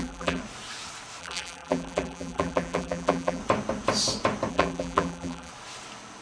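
Front wheel of a 1986 Mustang GT being rocked in and out by hand, setting off a few knocks and then a quick run of clunks, several a second, from the steering linkage. This is the free play of a worn-out inner tie rod on the power steering rack.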